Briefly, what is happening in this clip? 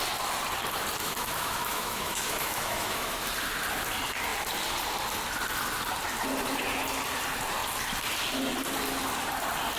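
Water dripping in a cave: a steady patter of many drops, with single louder drips plinking now and then.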